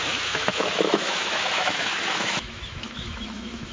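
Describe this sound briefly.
Marinated chicken pieces sizzling loudly in hot ghee in a large metal pot.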